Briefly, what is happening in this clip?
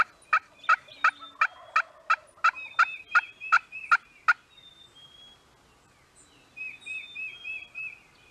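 Turkey yelps: three runs of rapid, evenly spaced notes.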